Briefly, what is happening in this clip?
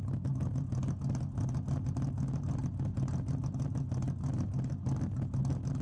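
Nissan Laurel SGX (C130)'s six-cylinder engine idling steadily, heard at its exhaust tip.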